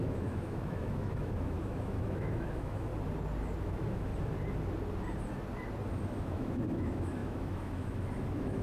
A field recording from the center of Nancy Holt's sculpture 'Rock Rings' situated on the south end of the campus of Western Washington University.
(Unfortunately, due to shadowing on G-Maps' satellite view the sculpture is not visible)
The sculpture is composed of two concentric walls made of rock and mortar, roofless with round 'windows' to the outside.
The simplicity and lack of symbols or overt meaning cause 'Rock Rings' to suggest a ruined dwelling or temple.
Like many other works of earth art, when 'Rock Rings' was originally creates it was situated in a relatively secluded area. As campus has grown, and the area has become more busy, anthropogenic noise has come to dominate the soundscape.
Situated very close to 'Rock Rings' is another notable work of Land Art Robert Morris' 'Steamwork for Western Washington University'.
More information about Rock Rings:
WA, USA